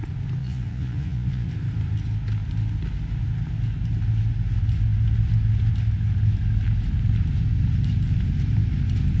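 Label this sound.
wind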